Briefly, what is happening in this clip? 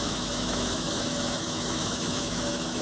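A steady mechanical hum with a hiss over it, holding level, with a faint low drone.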